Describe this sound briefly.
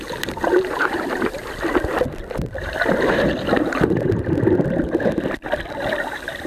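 Water churning and gurgling around a camera held underwater by a swimmer, heard muffled as if from below the surface.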